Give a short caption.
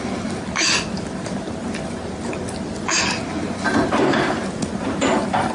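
A dog licking and mouthing a plastic baby teether: a handful of short wet smacks and clicks.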